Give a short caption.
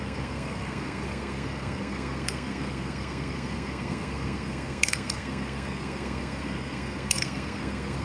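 Steady low room hum with a few soft, widely spaced clicks from a spoon as sweet chutney is spooned over the tikkis.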